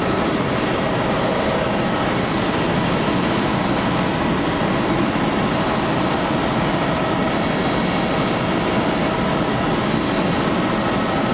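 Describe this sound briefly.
Helicopter engine and rotor noise heard inside the cabin in flight: a loud, steady drone with a constant whine running through it.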